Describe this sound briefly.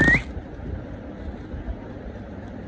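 Young budgerigar chirping.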